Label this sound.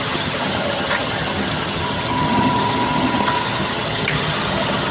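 background noise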